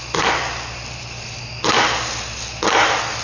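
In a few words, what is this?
firework cake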